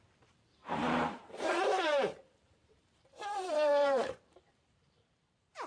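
Elephant calling three times: two calls close together about half a second in and a third about three seconds in, each a pitched cry that slides down in pitch. Two very short falling squeaks follow near the end.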